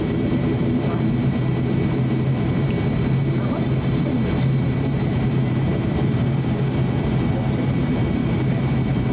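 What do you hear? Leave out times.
ATR 42-600's Pratt & Whitney PW127 turboprop engines running at taxi power, heard inside the cabin: a steady propeller drone with a thin, high turbine whine above it.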